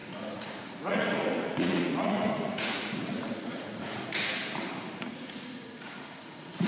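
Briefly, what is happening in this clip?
Two drill rifles being handled in an armed drill routine: a string of sharp, irregular slaps and knocks of hands and rifles.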